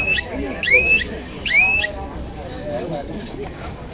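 Three short, high whistles about a second apart, each sliding up and then holding, over a background of crowd chatter.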